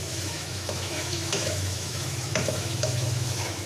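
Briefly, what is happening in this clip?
Spatula scraping and knocking against a metal wok as sliced cabbage, capsicum and onion are stir-fried over high heat, with a steady sizzle beneath.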